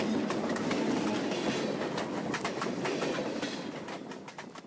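Freight train cars rolling directly over the rails above a low camera: a loud, rapid clatter of wheels on rail joints over a steady rumble, fading away near the end.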